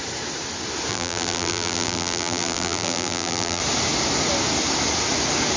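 Waterfall cascading down tiers of rock: a steady rush of falling water, a little louder from about a second in.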